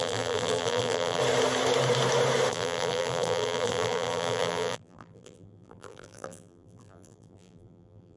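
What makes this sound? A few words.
blender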